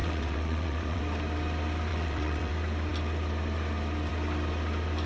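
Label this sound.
skid steer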